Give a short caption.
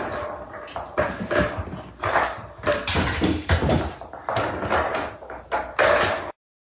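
Several kittens meowing amid a run of thumps and knocks as they jump and scramble on a wooden chest of drawers.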